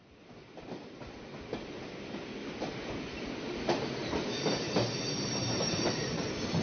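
A train running on rails, fading in from silence and growing louder, with irregular clacks of the wheels over rail joints. A high wheel squeal joins about halfway through.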